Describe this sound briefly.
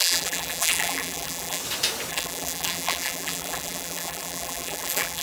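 Hands handling craft supplies on a desk.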